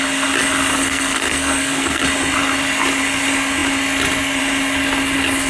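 An electric hand mixer, at least 40 years old, runs steadily with an even motor hum as its beaters whip egg whites into foam in a plastic bowl. Faint clicks come now and then.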